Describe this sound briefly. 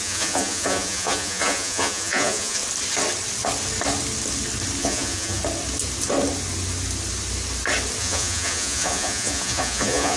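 Raw beetroot paste frying in mustard oil in a non-stick pan: a steady sizzle while a wooden spatula stirs and scrapes it, with frequent irregular clicks of the spatula on the pan.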